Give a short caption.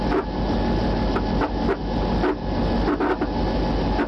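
Inside the cab of Ohio Central locomotive 462 while it rolls along the track: a steady, loud engine drone with irregular clacks and knocks from the running gear and cab.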